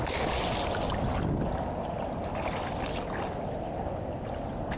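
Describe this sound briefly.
Running river water.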